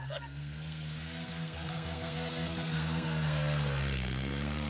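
A 110 cc pit bike's engine revs hard under load as it climbs a dirt bank. The pitch wavers, dips about four seconds in, then rises again.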